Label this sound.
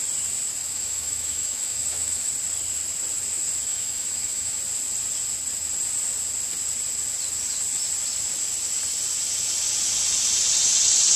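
insects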